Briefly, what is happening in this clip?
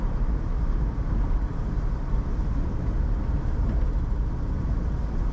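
A car driving at a steady speed: a constant low rumble of engine and tyre noise on the road, with no change in speed.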